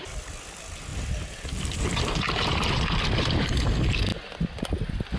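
Wind rushing over the camera microphone and tyres rolling as a mountain bike rides downhill over grass. The rumble grows for a few seconds and drops off sharply about four seconds in. A run of short rattles and knocks from the bike on rough ground follows.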